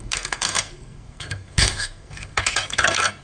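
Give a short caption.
A thin metal spatula prying and scraping at a rusted die-cast model car body.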